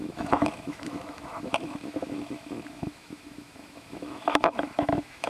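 A hooked bass thrashing at the surface of shallow water, making short separate splashes, with a louder burst of splashing and dripping about four seconds in as it is lifted from the water.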